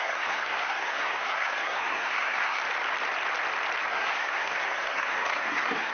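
Large crowd applauding steadily, the clapping stopping abruptly near the end.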